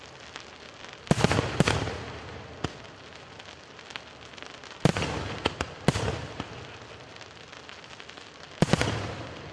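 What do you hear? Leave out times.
Aerial firework shells bursting.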